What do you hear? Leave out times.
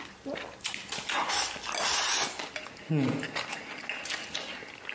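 Wooden chopsticks clicking and scraping against a ceramic bowl as a man eats rice and stewed beef in big mouthfuls, with close-up chewing and mouth sounds.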